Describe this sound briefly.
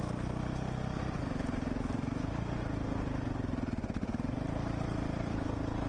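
Honda CRF four-stroke dirt bike engine running under the rider, its pitch rising and falling with the throttle.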